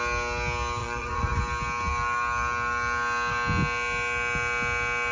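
A steady buzzing drone with many overtones, holding one pitch throughout, over a low rumble with a few dull bumps, the strongest about four seconds in.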